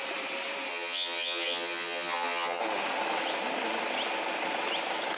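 Plum-headed parakeet giving short, high calls: a quick run of four about half a second in, then fainter single notes spaced out after. A sharp click near the end.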